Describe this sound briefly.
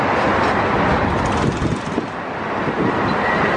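Loud, steady machinery noise from rail-laying equipment running.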